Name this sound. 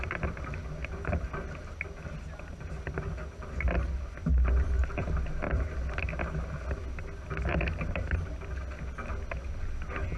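sailboat hull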